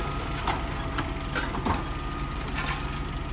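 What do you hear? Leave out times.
Garbage truck with a Wayne Curbtender side-loader body pulling up.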